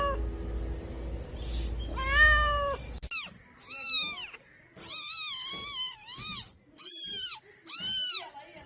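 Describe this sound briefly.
Domestic cat meowing.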